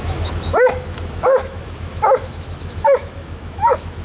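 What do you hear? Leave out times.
A dog barking.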